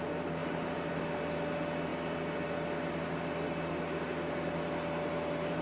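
Steady mechanical hum of running machinery, with a constant whine held over it and no change in speed.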